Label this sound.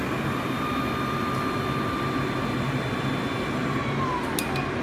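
machine hum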